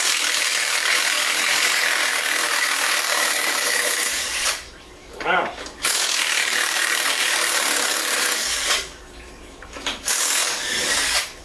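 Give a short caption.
Clicks and clanks of tools working on a Ford C6 transmission case.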